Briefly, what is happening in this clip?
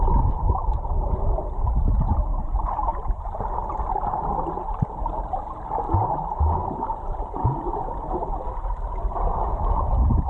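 Water sound picked up by a camera held underwater: a steady, muffled gurgling wash with irregular low rumbles.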